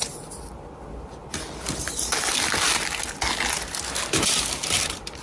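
Packaging being handled: rustling and crinkling that starts about one and a half seconds in, with several sharper crackles, as the shoes are unwrapped.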